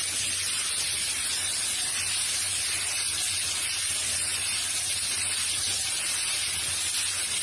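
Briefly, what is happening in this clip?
Handheld shower head spraying water into a golden retriever's wet coat, a loud hiss of spray.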